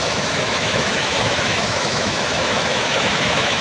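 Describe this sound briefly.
Small waterfall: a sheet of water pouring onto rock and churning into foam close by, a steady, even rushing and splashing.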